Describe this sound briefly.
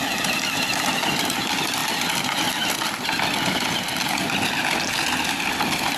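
Children's electric ride-on buggy driving over a gravel lane: a steady whine from its electric motors and gearboxes mixed with the plastic wheels crunching on gravel.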